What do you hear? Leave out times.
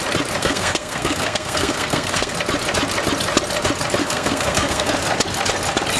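A 4 HP Domestic stationary engine running with a fast, continuous mechanical clatter from its gears and valve gear, mixed with other old stationary engines running alongside.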